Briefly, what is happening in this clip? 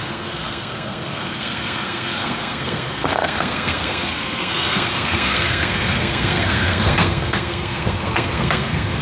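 Yellow articulated tram coming in and passing close by, its running noise building steadily.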